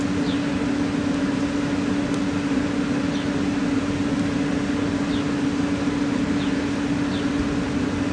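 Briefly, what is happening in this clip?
Trenitalia Pop electric multiple unit (Alstom Coradia Stream) running slowly with a steady electric hum over a wash of noise.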